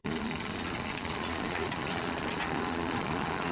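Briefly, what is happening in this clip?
Massey Ferguson 240 tractor's three-cylinder diesel engine running steadily while it moves a threshing machine.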